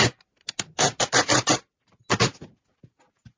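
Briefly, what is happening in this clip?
Cordless impact driver driving screws into stacked pressure-treated wood blocks, run in short bursts with pauses between groups.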